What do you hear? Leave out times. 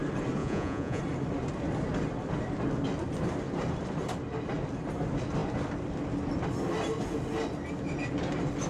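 Red Arrow Lines trolley car 66 running along the track, its wheels clicking over the rail joints under a steady rumble.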